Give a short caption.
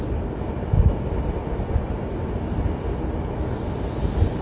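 A person breathing close to the microphone.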